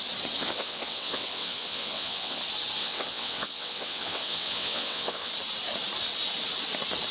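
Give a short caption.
Steady rain falling on forest foliage and a wet wooden boardwalk, with many scattered drop ticks, under a continuous high-pitched drone of summer cicadas.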